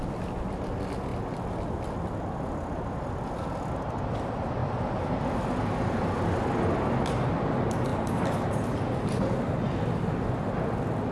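City street traffic noise heard from a moving bicycle: a steady rushing wash that swells a little in the middle, with a few short light clicks about two-thirds of the way through.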